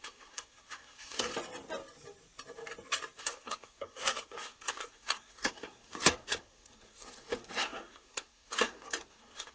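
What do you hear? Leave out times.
Irregular light clicks, taps and knocks of sheet metal being handled: a computer power supply's steel housing shifted and bumped against the steel PC case as it is fitted back into place.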